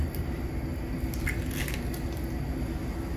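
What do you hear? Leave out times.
Spoon scooping scored mango cubes off the skin: soft, wet squishing with a few light clicks of the spoon.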